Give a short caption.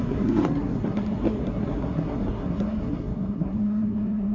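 Lamborghini supercar engines, among them an Aventador SV's V12, revving and accelerating on a freeway, heard from inside a car: the engine notes climb and drop repeatedly through the gears, with a few sharp cracks along the way.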